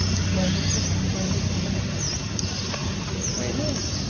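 Outdoor ambience: a bird's short, high call repeating about once a second over a low steady hum and indistinct background voices.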